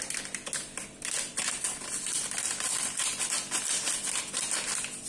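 A sachet of baking powder being shaken and tapped out over a bowl of dough: a fast run of crinkly rustling ticks that stops about four and a half seconds in.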